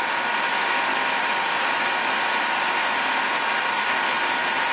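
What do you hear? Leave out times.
Giddings & Lewis 5-inch CNC horizontal boring mill running under power: a steady mechanical hum and hiss with several high, steady whining tones from its drive.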